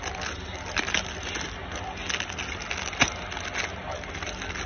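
Thin clear plastic bag crinkling and crackling under the fingers as a ring is handled inside it, in an irregular run of small crackles with one sharper crack a little after three seconds in.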